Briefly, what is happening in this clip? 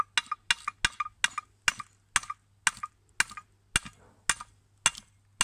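Hammer blows on a rusted iron blacksmith's leg vice, with a nut threaded back on so the threads are not burred, to drive out a seized part soaked in penetrating spray.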